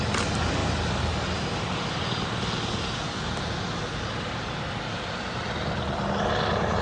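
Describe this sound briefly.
Scania R500 V8 diesel truck driving away.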